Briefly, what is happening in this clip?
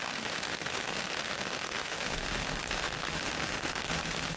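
Heavy rain falling steadily.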